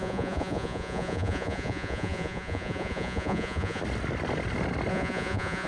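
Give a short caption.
Single-engine light sport aircraft's engine and propeller running at taxi power as it taxis.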